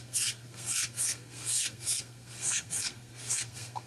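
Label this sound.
paintbrush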